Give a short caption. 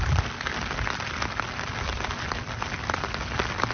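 Steady rain falling on a wet, puddled street, a dense patter of many small drops.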